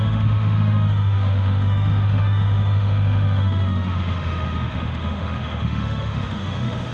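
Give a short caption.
Engines of a Massey Ferguson 240 tractor and an old Toyota Corolla running under load as the two vehicles, hitched together, pull against each other. The engine note holds steady.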